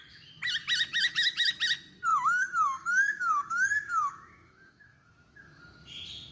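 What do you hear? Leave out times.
Black-throated laughingthrush singing loudly in repeated phrases of clear, rising-and-falling whistled notes, broken up by harsh rasping calls and quick rattling runs.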